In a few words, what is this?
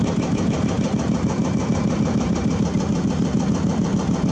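excavator engine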